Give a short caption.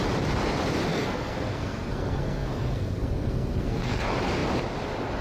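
Sea waves breaking on a sandy beach.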